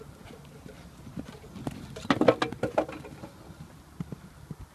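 Hoofbeats of a ridden horse moving around a sand arena, with a louder flurry of sounds between about two and three seconds in.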